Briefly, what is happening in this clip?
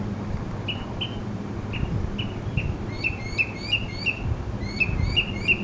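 A small grey songbird singing: a few scattered short chirps.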